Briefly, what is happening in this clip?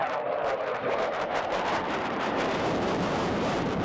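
F-4EJ Phantom's twin General Electric J79 turbojets passing overhead: a high whine falling slightly in pitch.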